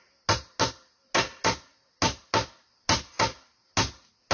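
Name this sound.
chopping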